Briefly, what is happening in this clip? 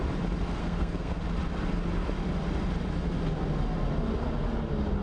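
Honda Fit touring race car's 1.5-litre four-cylinder engine running hard at racing speed, a loud, steady engine note mixed with wind and road noise as picked up by a camera mounted on the car.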